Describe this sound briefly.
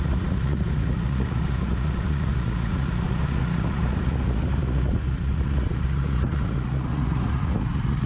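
Vehicle engine running steadily, heard from aboard while riding, with wind and road noise mixed in.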